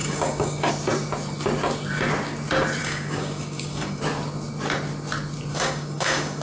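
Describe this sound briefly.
Knife cutting through a toasted bread sandwich, the crisp toast crackling in irregular sharp snaps, a few louder than the rest.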